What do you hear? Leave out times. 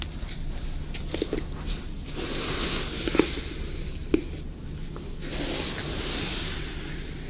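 Hairbrush bristles drawn slowly through long hair close to the microphone.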